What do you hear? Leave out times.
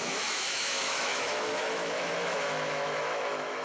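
Two drag-racing cars, a Ford Thunderbird and a Fox-body Mustang, idling loudly and steadily at the starting line.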